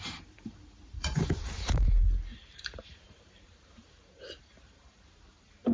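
Phone being handled close to the microphone: a rustle that ends in a heavy thump. After it come a few faint gulping sounds as coffee is drunk from a glass.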